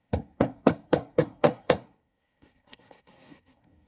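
Polished leatherworking hammer tapping gently on baseball stitches in a leather wrap over a hollow tool handle: seven quick, light blows, about four a second, flattening the stitches so the holes close. Faint handling noise follows.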